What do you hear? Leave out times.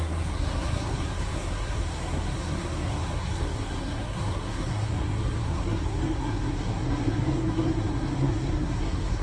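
Jaguar XKR's 5.0-litre supercharged V8 idling steadily through its quad exhaust pipes.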